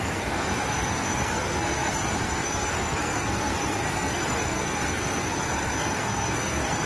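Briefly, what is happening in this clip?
A large waterfall's falling water, a steady, unbroken rush of noise.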